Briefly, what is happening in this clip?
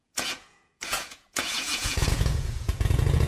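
Motorcycle engine starting: two short bursts.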